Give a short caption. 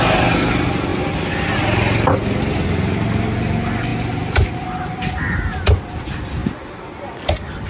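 A heavy fish knife chopping through tuna onto a wooden log chopping block.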